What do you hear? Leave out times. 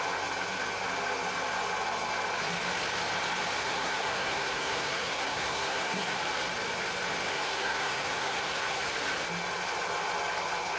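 Drill press motor running steadily with a brush wheel spinning in its chuck. Small brass motif pieces held on a wooden board are polished against the wheel, adding a hiss that swells and fades as they are pressed to it.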